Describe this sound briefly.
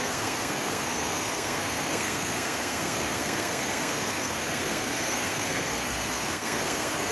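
Heavy rain pouring steadily: a dense, even rush of noise that never lets up.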